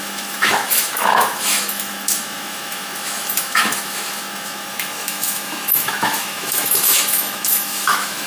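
Miniature schnauzer giving a few short, faint whimpers and yips while play-fighting with a cat, along with light scuffles, scattered through the stretch rather than continuous.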